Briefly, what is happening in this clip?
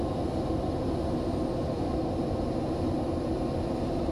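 Steady cockpit noise of a NASA ER-2 in high-altitude cruise: the drone of its single General Electric F118 turbofan and the airflow, heard from inside the canopy. The sound holds even and low-pitched, with no change in level.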